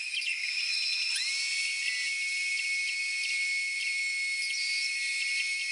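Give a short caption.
Bandsaw with a narrow blade running and cutting through a board, giving a steady high whine over a hiss.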